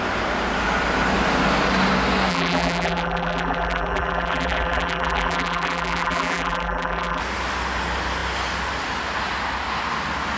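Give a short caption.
Road traffic noise.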